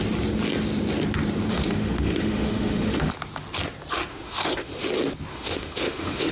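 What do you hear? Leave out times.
Close-up biting and crunching of chunks of cornstarch: rapid crisp crunches and crackles.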